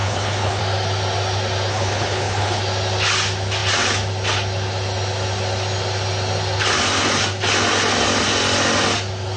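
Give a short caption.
Ryobi 18V One+ HP brushless one-handed reciprocating saw cutting into nail-embedded wood. It starts with a few short bursts.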